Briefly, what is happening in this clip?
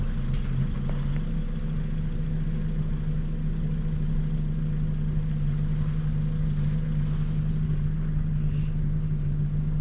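A steady low engine hum, as of a vehicle idling, holding one even low tone.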